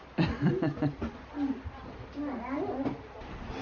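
Speech: people talking, with some chuckling.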